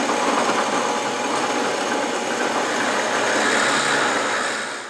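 Drill press running, its bit boring into a walnut block; steady noise that eases off near the end.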